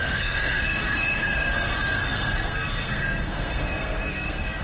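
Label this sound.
traffic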